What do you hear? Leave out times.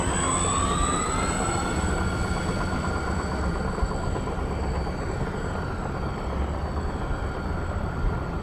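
The propeller motors of a large radio-controlled Hughes H-4 'Spruce Goose' flying boat model on its takeoff run from the water.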